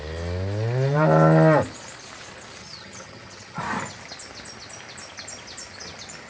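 A cow moos once: a loud call that rises in pitch, then holds and cuts off after about two seconds. A short breathy huff follows about four seconds in, over faint high chirping.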